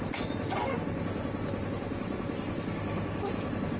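A sharp metal clank about a third of a second in, then a fainter rattle, as the steel lever of a manual tyre changer is worked against a car wheel. A steady low hum runs underneath.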